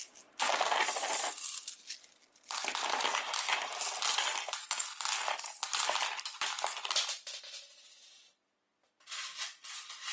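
Metal coins (Malaysian sen) pouring and clattering onto a phone's tempered-glass screen protector and onto each other, in two long showers, the second longer, then a few scattered clinks near the end.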